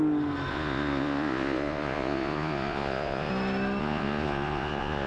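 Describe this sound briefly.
Porsche 992 GT3 Cup race car's naturally aspirated 4.0-litre flat-six at full throttle, pitch climbing and dropping sharply at each quick upshift.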